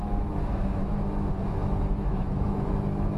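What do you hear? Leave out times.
Honda S2000's four-cylinder engine heard from inside the cabin under hard track driving, its pitch rising and falling again and again through acceleration, shifts and braking.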